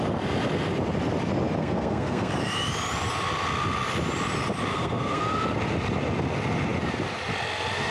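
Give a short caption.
Electric RC touring car heard from a camera mounted on the car itself: a steady rush of tyre and drivetrain noise on asphalt, with a motor whine that rises and falls over and over as the throttle opens and closes.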